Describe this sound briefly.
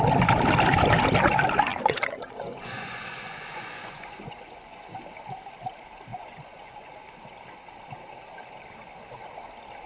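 Scuba regulator heard underwater.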